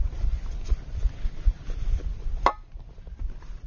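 Banana leaf rustling and crinkling as it is folded around a marinated fish, over a low rumble on the microphone, with one sharp crackle about two and a half seconds in.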